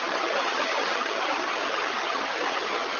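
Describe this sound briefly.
Steady rush of flowing stream water, an even hiss with no breaks.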